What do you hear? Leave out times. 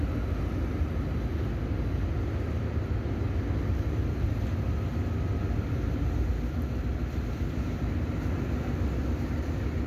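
Tugboat's diesel engines running steadily, heard from on board as a loud, even, deep rumble.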